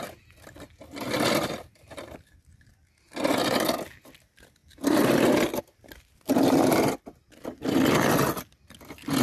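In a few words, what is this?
caster wheels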